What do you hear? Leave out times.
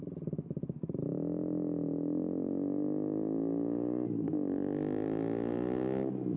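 KTM Duke 125's single-cylinder four-stroke engine through an Akrapovic exhaust with a GPR decat link, accelerating through the gears.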